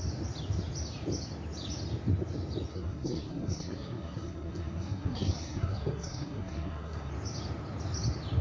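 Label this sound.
bird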